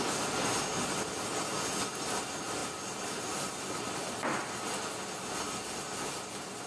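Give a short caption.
Chef's knife slicing through a raw potato and knocking on a plastic cutting board, with a few sharp taps as the blade reaches the board, over a steady background hiss.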